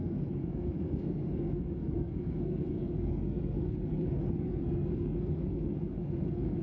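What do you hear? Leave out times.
Steady cabin drone of a Boeing 737-800 in cruise, its engine and airflow noise heard from a window seat as an even low rumble with a steady hum. A few faint ticks come through now and then.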